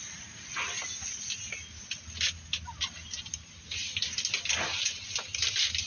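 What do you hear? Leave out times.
Mother cat licking and grooming her nursing kittens: soft scattered clicks and rustles over a steady high-pitched whine.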